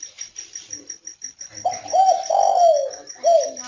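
Spotted dove cooing: a phrase of several rising-and-falling coos starting about two seconds in, then one shorter coo near the end. A high, rapid chirping pulses steadily throughout.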